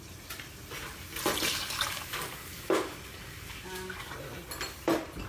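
A glass of water poured into a stainless steel pot of fried onions and peas, splashing for about a second, with a few sharp clinks, the loudest about halfway through and near the end.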